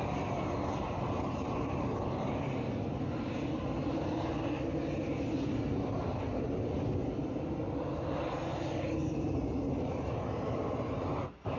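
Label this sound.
gas torch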